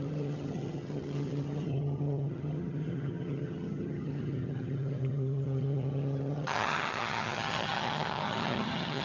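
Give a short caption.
Dodge Challenger SRT Hellcat's supercharged 6.2-litre V8 idling at the exhaust.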